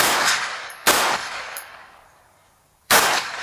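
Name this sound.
rifle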